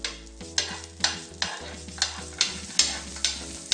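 Butter sizzling as it melts on a hot nonstick tawa, with a spoon spreading it around the pan in short scraping strokes, about three a second.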